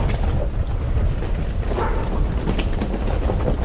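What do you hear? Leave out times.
Vehicle driving with a steady low rumble and wind buffeting the microphone.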